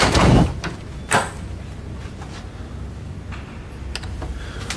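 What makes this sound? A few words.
door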